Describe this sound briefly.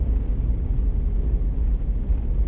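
Jet airliner landing, heard from inside the cabin: a loud, steady rumble of engines, airflow and wheels.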